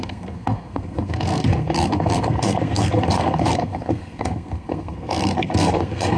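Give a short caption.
Hand ratchet clicking as it drives a 10 mm screw into the car door's trim.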